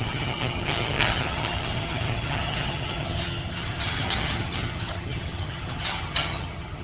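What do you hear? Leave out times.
New York City subway train running in the tunnel.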